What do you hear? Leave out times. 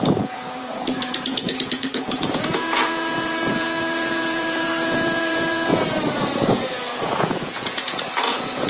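A chisel prying a white plastic mold board off a cured cast-resin block, with rapid crackling clicks as the board pulls away from the resin, plus scraping and knocks.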